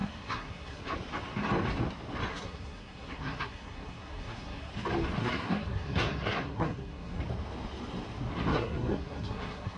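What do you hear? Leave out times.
Heavy excavator working: a diesel engine runs steadily under load while its steel parts knock and clank again and again at irregular intervals.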